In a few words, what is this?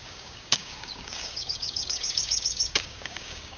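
sickle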